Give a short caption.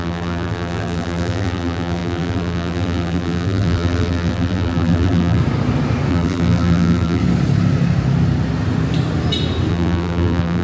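Steady city road traffic.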